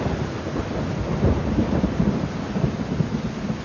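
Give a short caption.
Thunderstorm: steady heavy rain with rolling thunder.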